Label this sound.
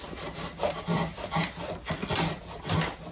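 rasp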